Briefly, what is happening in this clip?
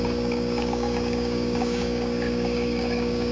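Breville Barista Express espresso machine's vibratory pump running during a shot extraction: a steady, even hum.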